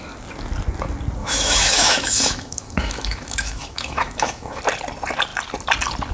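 People eating spicy carbo noodles with king crab meat. A burst of noodle slurping comes about one and a half seconds in and lasts about a second, then wet chewing with many small mouth clicks and smacks.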